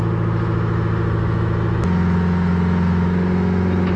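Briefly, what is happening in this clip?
Old P&H excavator's diesel engine running steadily at working throttle, heard from the cab, with a few faint metallic clicks.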